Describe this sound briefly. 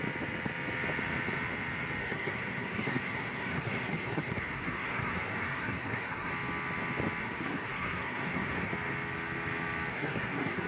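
Speedboat engine running steadily at high speed, heard from on board, with the rushing noise of the hull hitting and skimming the water.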